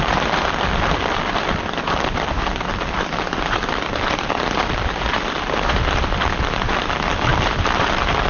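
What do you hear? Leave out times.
Heavy rain falling steadily, a dense wash of countless close drop hits.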